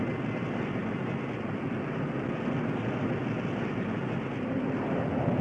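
Rocket sled's rocket motors firing as the sled runs down the test track, a steady rushing noise. It grows louder from about five seconds in, as the F-111 escape module's ejection rocket fires it off the sled.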